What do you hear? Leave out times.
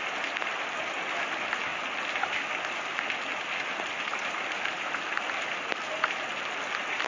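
Heavy rain falling onto a flooded street: a steady hiss with scattered sharp ticks of drops.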